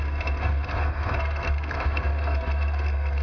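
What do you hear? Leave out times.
Ultralight aircraft in flight: loud, steady wind buffeting on the onboard camera's microphone over the drone of the engine and propeller.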